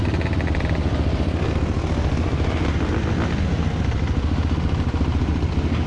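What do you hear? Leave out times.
Dirt bike and ATV engines running together, with a steady low engine drone close to the microphone.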